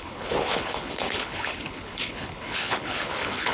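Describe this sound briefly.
Thin cord being wrapped around a stick and pulled tight against a tree trunk by hand: faint rustling with scattered sharp clicks and creaks of cord on bark.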